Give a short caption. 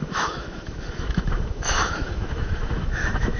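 Wind buffeting the microphone with water washing and slapping against a plastic sit-on-top kayak's hull, in several short splashy surges over a steady low rumble.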